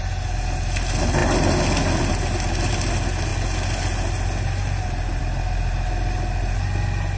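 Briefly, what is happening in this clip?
Case Puma tractor engine and the Grimme SE 150/170-60 two-row potato harvester it drives, running steadily with a deep hum as the harvester's bunker unloads.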